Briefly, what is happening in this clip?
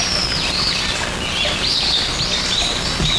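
Male blue-and-white flycatcher singing faintly.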